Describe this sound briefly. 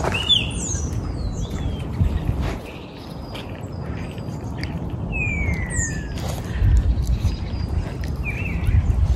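Songbirds singing and calling, with short chirps and sliding whistles scattered throughout, over a low rumble of wind on the microphone.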